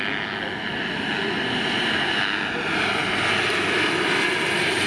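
A large scale model Hughes 500 helicopter in flight: its PHT-3 turbine and rotor running steadily, getting louder over the first couple of seconds as it comes nearer.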